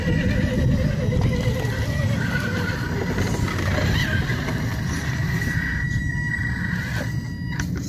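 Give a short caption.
Small electric RC rock crawler's motor and gears whining, rising and falling with the throttle as it climbs rock, with tyres scraping and clicking on stone.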